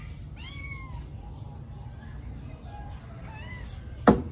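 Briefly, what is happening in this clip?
Domestic kitten mewing: several short, high mews that rise and fall in pitch.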